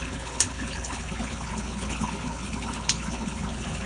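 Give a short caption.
Water running down the screens of a waterfall algae scrubber and falling into the refugium below, a steady splashing over a low hum.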